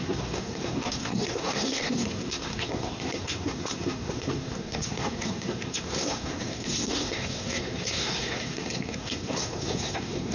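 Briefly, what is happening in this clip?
A person eating chicken curry and rice by hand close to the microphone: chewing and biting, with many short, sharp crunches and clicks.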